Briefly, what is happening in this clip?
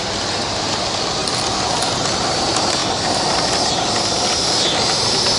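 Live steam LGB/Aster Frank S garden-railway locomotive running, a steady steam hiss that grows louder as it approaches.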